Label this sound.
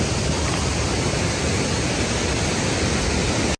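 red deer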